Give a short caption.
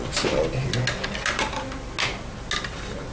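Small sharp clicks and ticks of bare speaker wire and metal subwoofer terminals being handled as the wire is fitted into the terminals.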